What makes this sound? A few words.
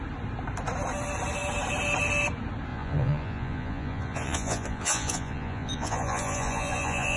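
receipt printer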